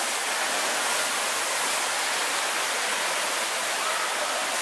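Steady rushing of churning water in a wild-water rafting pool.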